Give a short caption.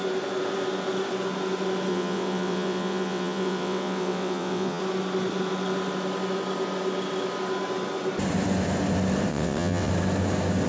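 Steady mechanical hum of a Carrier 30GT chiller unit's running machinery.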